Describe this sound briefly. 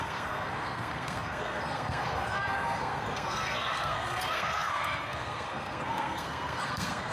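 Echoing hubbub of a large indoor volleyball hall: many voices and shouts from players and spectators across the courts.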